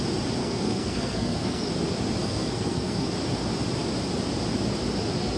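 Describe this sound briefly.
Steady low rumble and hiss of a railway platform beside a standing electric commuter train, with a faint, steady high whine throughout.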